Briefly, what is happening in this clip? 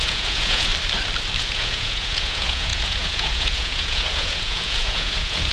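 Steady rain falling on leaf litter, an even hiss with a low rumble underneath.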